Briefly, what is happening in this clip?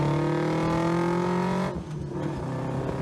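A car engine accelerating hard.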